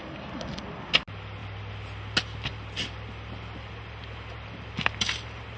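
Shovels scooping and scraping into soil, a few short sharp scrapes and chops scattered through, over a steady low hum that starts about a second in.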